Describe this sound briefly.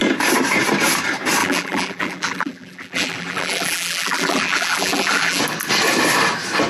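Stiff cardstock rustling and scraping as hands fold it and fit the pieces of a paper box together, with many short crisp scrapes and taps and a few brief pauses.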